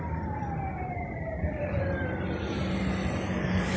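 A siren wailing, its pitch sliding slowly down over about two seconds, over a steady low rumble.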